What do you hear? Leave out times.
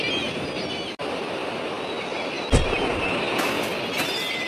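Outdoor ambience.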